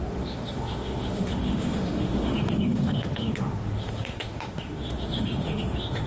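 Small birds chirping in quick, repeated high notes, with two groups of three sharp clicks about a second apart in the middle.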